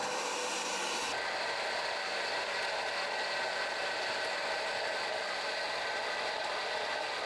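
Countertop blender motor running steadily with a whine, puréeing thick broccoli soup that has just been thinned with cooking water. Its high hiss drops away about a second in, and it switches off near the end.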